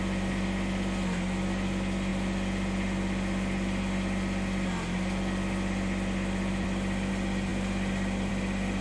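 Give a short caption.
Kubota BX compact tractor's three-cylinder diesel engine running steadily at idle, with the note dipping briefly a couple of times, while the new rear remote's hydraulic top link is tried out.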